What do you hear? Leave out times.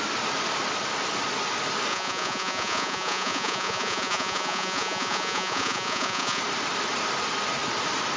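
Mazda B3000's 3.0 V6 running at idle with a lean condition and a misfire, under a steady rushing noise.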